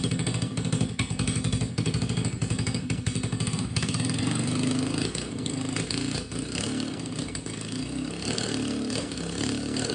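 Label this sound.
pit bike engine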